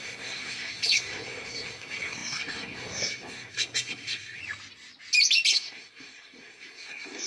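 Lovebirds chirping in quick, sharp notes, with a few short falling whistles and a loud burst of shrill calls about five seconds in.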